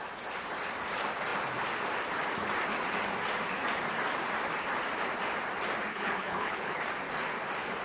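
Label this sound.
applause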